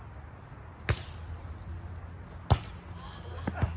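Hands hitting a volleyball in play: a sharp hit about a second in, a louder one a second and a half later, then a few lighter contacts near the end.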